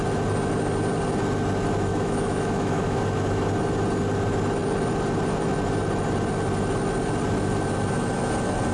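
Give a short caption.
Cirrus SR22's six-cylinder piston engine and propeller droning steadily in the cockpit on final approach to landing.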